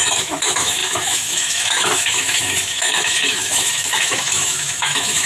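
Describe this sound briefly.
Mango pieces frying in hot tempered oil in a small steel pot: a steady sizzle.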